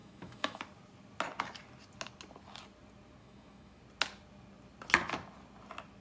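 Small plastic toys being handled in a plastic tub of water: several short, scattered clicks and knocks as a plastic toy cup and a doll are moved about and dipped.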